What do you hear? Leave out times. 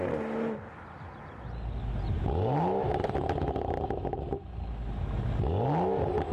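BMW M235i's turbocharged inline-six, through an AC Schnitzer quad-tip exhaust, revving while standing.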